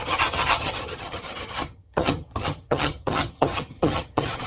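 Sandpaper wrapped around a wooden block rubbed by hand over the rounded corner of a wooden worktop, smoothing the edge into a curve. It scrubs continuously for about two seconds, pauses briefly, then goes in about eight short back-and-forth strokes, roughly four a second.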